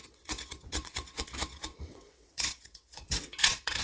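Flathead screwdriver scraping carbon deposits out of the intake port of a Kohler Magnum M18 cylinder head: irregular short scratching and scraping strokes of metal against crusty carbon.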